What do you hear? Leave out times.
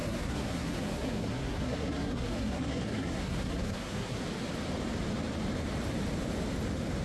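Choppy sea surf washing and breaking along a seawall in a steady continuous rush, with wind buffeting the microphone and adding a low rumble.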